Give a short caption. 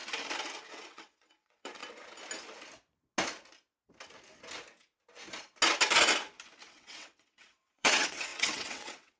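Cabrakan heavyweight combat robot driving and spinning in short bursts, its drive and chassis rattling and clattering over the ground.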